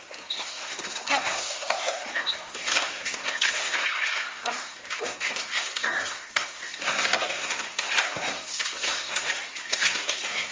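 Metal mail-slot flap clattering and rattling over and over as small dogs jump at the door and grab the mail, with repeated knocks and scrabbling against the door.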